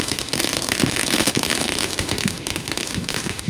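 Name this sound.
firework fountain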